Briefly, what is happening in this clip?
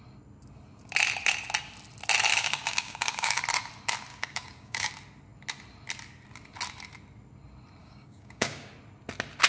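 Small hard candies rattling and clattering in a plastic candy bottle and against the hand, with plastic caps and packs clicking, in bursts of rapid clicks separated by short pauses.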